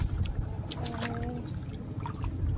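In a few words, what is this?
river water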